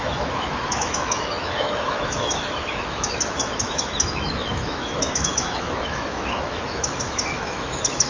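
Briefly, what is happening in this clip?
Bird chirping in quick runs of high, thin notes, over a steady hiss.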